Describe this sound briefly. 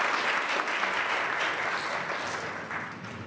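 Audience applauding.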